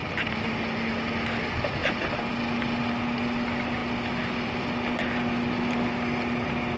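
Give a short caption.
Hard plastic and metal bite-indicator parts clicking and tapping against a plastic lid as they are handled and screwed together.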